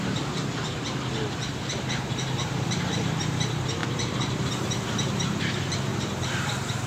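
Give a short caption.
Outdoor ambience by a pond: a fast, evenly repeating high-pitched chirping, over a low steady rumble.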